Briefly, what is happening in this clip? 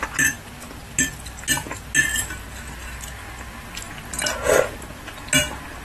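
A metal fork clinking and scraping against a ceramic plate during eating, in scattered clusters of short, sharp clicks, with faint chewing between them.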